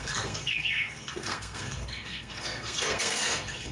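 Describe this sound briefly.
A flock of Aseel chickens squawking and clucking now and then, among frequent short, sharp taps and rustles as the birds move and peck about.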